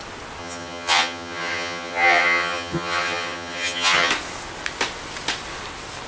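A baby sucking its thumb: a few sharp clicks and one brief, soft whimper.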